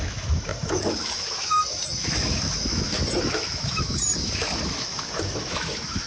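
Water lapping and sloshing around a small boat on a lake, with wind buffeting the microphone in an uneven low rumble.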